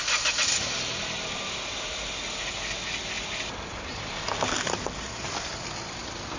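Kia Ray small car's engine running steadily, with a few short clicks in the first second and a cluster of short knocks about five seconds in.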